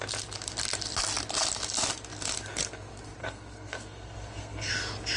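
Foil wrapper of a hockey card pack being torn open and crinkled, a quick run of sharp crackles, then a few softer swishes near the end.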